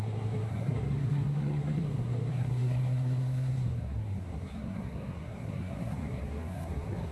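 Scania K360 coach's 13-litre Scania DC13 inline five-cylinder diesel, heard from inside the cabin while driving. Its low drone edges up in pitch, then falls and gets quieter about four seconds in, settling to a steadier, lower run.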